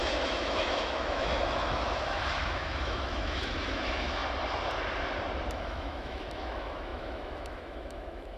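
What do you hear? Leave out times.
Emirates Airbus A380's four jet engines at take-off thrust during its take-off roll.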